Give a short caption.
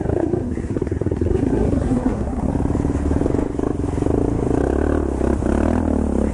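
Motorcycle engine running while riding, its pitch shifting a little with speed.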